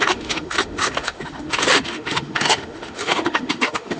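Hard plastic and metal handling noise: lures with treble hooks being set into a clear plastic compartment tackle tray and its lid being shut, making a run of irregular clicks, knocks and short scrapes.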